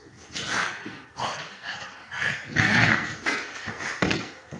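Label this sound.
dog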